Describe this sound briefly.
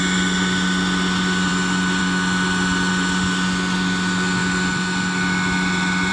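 Radio-controlled scale Bell 212 model helicopter hovering low, its engine and rotor giving a steady drone with a thin high whine above it.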